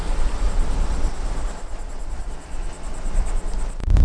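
Outdoor ambience opening with a click: wind rumbling on the microphone in uneven gusts, with a faint high chirping that repeats several times a second.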